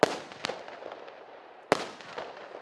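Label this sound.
firework cake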